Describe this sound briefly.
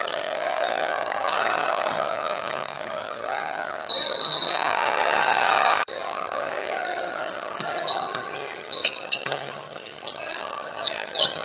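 Basketball game sound in a gymnasium: indistinct crowd and player voices with a ball bouncing on the hardwood floor and scattered short knocks.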